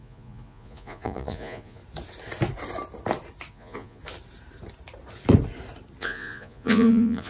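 Small rustles, rubs and taps of someone moving close to the microphone. There is one heavier thump about five and a half seconds in, and a short hummed voice sound near the end.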